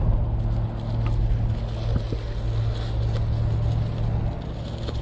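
Mountain bike riding over a sandy dirt trail, heard close up on the rider's camera: a steady low rumble of tyres and wind on the microphone, with scattered sharp clicks and rattles from the bike over bumps.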